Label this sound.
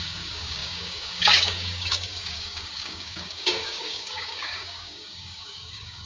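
sizzling water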